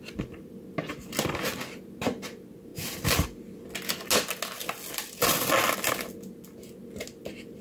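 Clear plastic wrap crinkling and rustling as it is pulled tight and pressed around a foam tray of steak, in several separate bursts, the loudest about two thirds of the way through.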